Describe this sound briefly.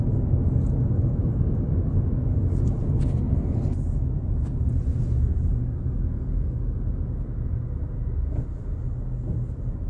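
Car moving at low speed, heard from inside the cabin: a steady low rumble of engine and tyres on the road.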